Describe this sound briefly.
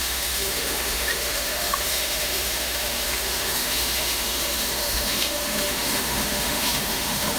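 Kitchen faucet running steadily into a plastic bowl of purple sticky rice and water as the rice is rinsed by hand.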